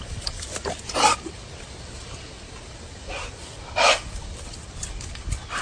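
A dog making two short, sharp sounds about a second and three and a half seconds in, over a steady low rumble.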